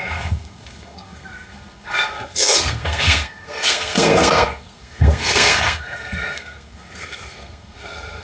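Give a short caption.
Hand brace and bit boring through a block of beech: a rasping cut in the wood, broken by several sharp knocks as the block is handled on the bench.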